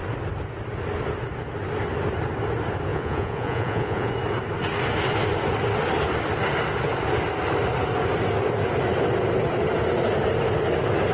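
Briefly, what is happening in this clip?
New York City Subway R160A-1 train arriving into an underground station.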